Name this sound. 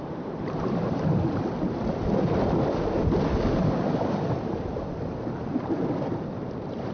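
sea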